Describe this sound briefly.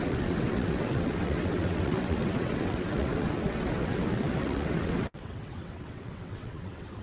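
Steady rush of flowing stream water pouring into a river pool.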